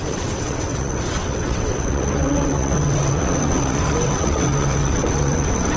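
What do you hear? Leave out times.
A steady, thin high-pitched whine over quiet room noise.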